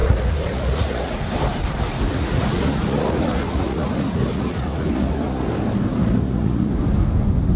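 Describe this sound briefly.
Lockheed Martin F-35 Lightning II's single Pratt & Whitney F135 turbofan at takeoff power as the jet rolls and climbs away.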